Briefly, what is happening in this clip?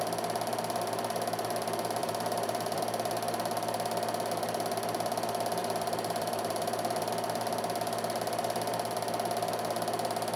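Film projector running with a steady mechanical whir.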